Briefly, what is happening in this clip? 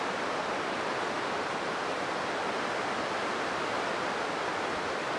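Steady rush of river water flowing fast.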